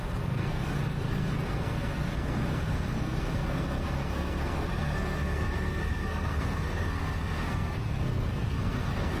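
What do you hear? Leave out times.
Yamaha XSR155's single-cylinder engine running through its stock exhaust on the move, its note rising and falling with the throttle and gear changes.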